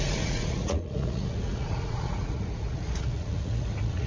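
An Infiniti G37x's hood is shut with a single sharp slam about a second in, over the steady low hum of the car's 3.7-litre V6 idling.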